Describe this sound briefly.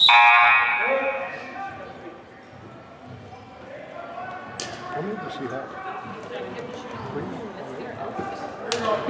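Basketball game in a gymnasium.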